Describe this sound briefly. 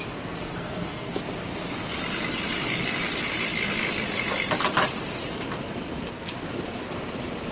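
Boat trailer reversing slowly down a wooden-plank launch ramp, rumbling with an occasional knock.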